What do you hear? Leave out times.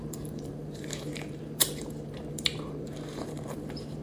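A person biting and chewing wedges of raw lemon.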